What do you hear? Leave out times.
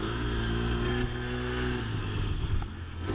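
BHR 300 R motocross bike's engine revving hard and falling off again and again as it is ridden around a motocross track.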